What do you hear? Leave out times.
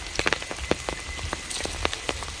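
Steady rain falling, with many sharp, irregular drop ticks landing close by.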